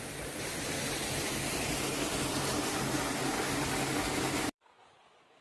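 Steady rushing and splashing of a small hot-spring waterfall falling into a rock pool and stream. It cuts off suddenly about four and a half seconds in.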